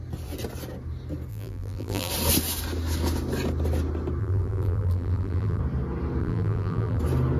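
Cardboard box being handled and turned over, with a short scrape and rustle about two and a half seconds in, over a low steady rumble that grows louder toward the end.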